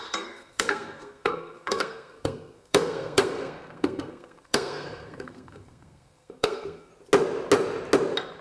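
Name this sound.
hammer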